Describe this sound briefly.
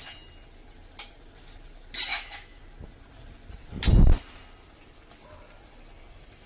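Metal spatula scraping and clinking against a stainless steel kadai while stirring a fish curry: a few short scrapes.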